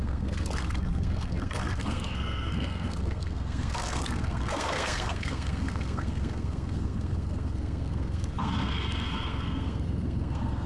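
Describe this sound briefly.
A paddlefish splashing at the side of a boat as it is grabbed by the head and hauled up out of the water. Several short splashes.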